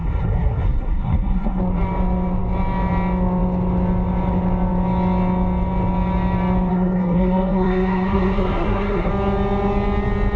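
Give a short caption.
Mazda Miata race car's four-cylinder engine heard loud from inside the stripped, caged cockpit, running hard at high revs.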